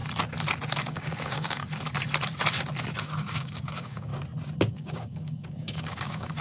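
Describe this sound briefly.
Paper banknotes rustling and crinkling as they are pulled from cash envelopes and sorted by hand. A few sharper clicks stand out from the rustle.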